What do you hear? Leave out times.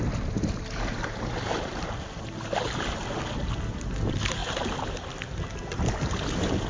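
Canoe paddle strokes and water splashing around the hull on choppy water.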